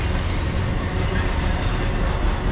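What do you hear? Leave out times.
A BNSF intermodal freight train's flatcars, loaded with highway trailers, rolling steadily past: a continuous noise of steel wheels running on the rails.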